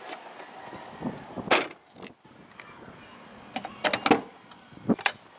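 1989 Chevrolet Cavalier Z24 body hardware: a single heavy knock about one and a half seconds in, fitting the trunk lid being shut. Then, near the end, a quick run of clicks and knocks from the door handle and latch as the door is opened.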